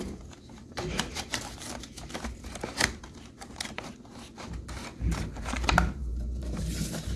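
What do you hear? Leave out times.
Plastic and cardboard packaging handled by hands.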